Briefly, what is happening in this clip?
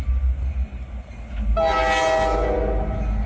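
Norfolk Southern freight locomotive's multi-chime air horn sounding a long blast, a short one and a long one, the close of the long-long-short-long grade-crossing signal.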